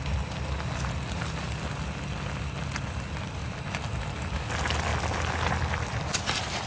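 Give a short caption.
Portable gas canister stove burning steadily under a pot, with a fork clicking and scraping against the aluminium pot as noodles are stirred.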